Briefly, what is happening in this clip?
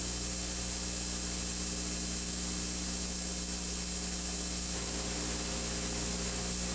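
Steady electrical mains hum with a constant tape hiss and no other sound.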